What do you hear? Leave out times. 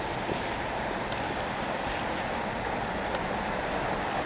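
Small mountain stream running and splashing over rocks, a steady rushing sound, with a few faint clicks on top.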